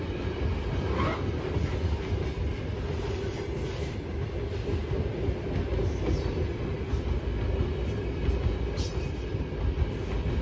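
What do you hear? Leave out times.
Freight train of open gondola wagons rolling past with a steady rumble, the wheels clattering over rail joints in runs of quick, evenly spaced knocks.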